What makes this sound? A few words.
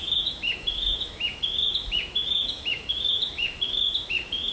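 bird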